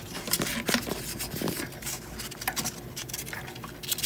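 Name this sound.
hand file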